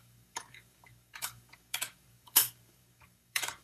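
Computer keyboard keys being typed at an uneven pace, about a dozen sharp clicks, one louder than the rest about two and a half seconds in.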